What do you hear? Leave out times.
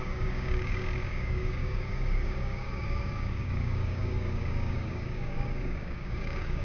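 ATV engine running steadily under way, heard from the rider's seat, its pitch slowly rising and falling as the throttle changes.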